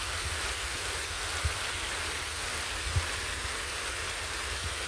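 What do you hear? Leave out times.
Steady outdoor street noise: a hiss over a low rumble, with a few short knocks.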